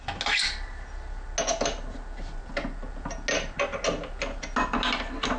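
Small metallic clicks and clinks at irregular intervals as a drill bit is handled at a drill press chuck, taken out and another fitted.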